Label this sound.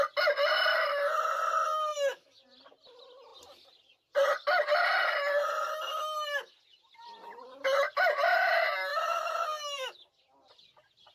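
rooster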